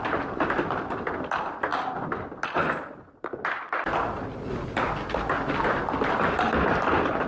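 Table tennis rally: a celluloid ball clicking off the bats and bouncing on the table in quick, irregular pings, with reverberation from the gym hall.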